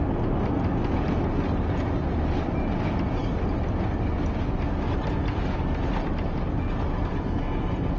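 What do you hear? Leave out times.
Airbus A350-900 on the ground after landing, heard from inside the cabin: a loud, steady rumble of wheels and air.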